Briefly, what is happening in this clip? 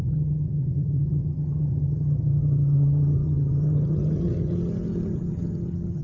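Yamaha MT-07's 689 cc parallel-twin engine and exhaust under way, recorded without wind noise.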